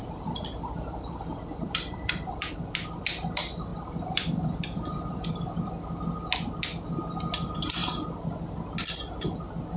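A flat screwdriver clicks and scrapes against a sheet-metal locking plate as it bends the plate's tabs up against two bolt heads: about a dozen short, sharp metallic clicks at uneven spacing, over a steady low hum.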